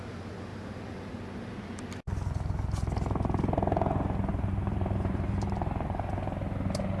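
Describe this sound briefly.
A steady motor drone with a low hum.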